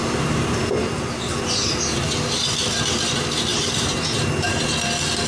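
A wire whisk stirring dry flour and spices in a glass bowl: a steady scratchy scraping with many small ticks of the wires against the glass. A single light knock about a second in, before the whisking starts.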